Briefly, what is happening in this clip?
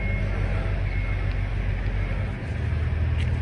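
Low, steady rumble of a nearby motor vehicle engine running.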